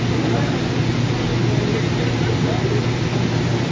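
Steady low hum inside a light-rail car as the train starts to pull away from a station platform.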